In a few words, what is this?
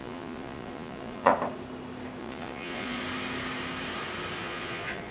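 e-cigarette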